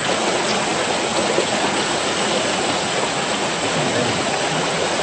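Rainforest stream flowing, a steady rush of water.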